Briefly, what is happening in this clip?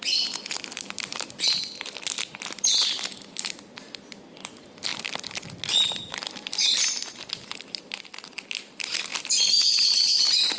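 Foil Pokémon trading card booster pack wrapper crinkling in irregular bursts as it is handled and torn open.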